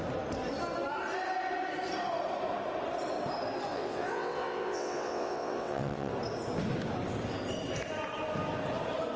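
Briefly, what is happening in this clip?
A futsal ball being kicked and bouncing on a sports-hall floor, echoing in the large hall, with players' and spectators' voices calling out throughout.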